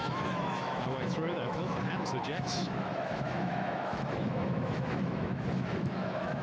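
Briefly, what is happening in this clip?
Football stadium crowd noise: many voices at an even, steady level, with fans chanting in recurring swells.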